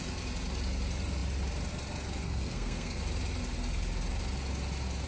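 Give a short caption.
An engine running steadily with a deep low rumble.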